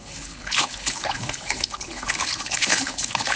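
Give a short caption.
Soapy water sloshing, squelching and trickling in a bowl as hands knead and squeeze a soaked curly wig. Irregular wet splashes and drips run throughout.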